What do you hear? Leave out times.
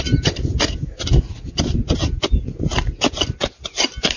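Hand digging tool chipping and scraping at hard stone and soil.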